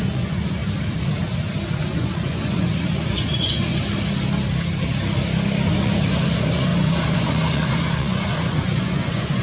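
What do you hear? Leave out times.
Steady low rumbling background noise that does not change, with no distinct animal calls standing out.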